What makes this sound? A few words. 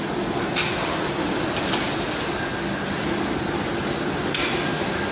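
factory machinery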